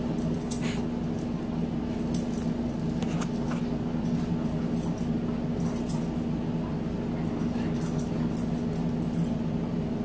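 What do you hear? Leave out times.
A German Shepherd and a kitten play-fighting on a hardwood floor: scattered short clicks and taps of claws and paws on the boards and the pillow, over a steady low hum.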